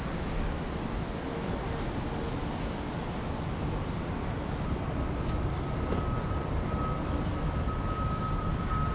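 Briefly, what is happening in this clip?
Wind rumble on a cycling camera's microphone over city traffic noise while riding.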